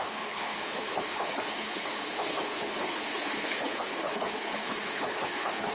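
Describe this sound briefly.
Electric multiple-unit passenger trains passing close by, their wheels running on the rails.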